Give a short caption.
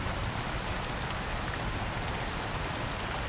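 Steady rain falling, an even hiss with scattered sharper drop hits standing out now and then.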